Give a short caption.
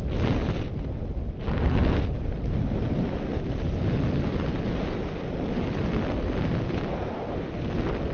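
Wind buffeting an action camera's microphone as a skier runs downhill, a steady rumble.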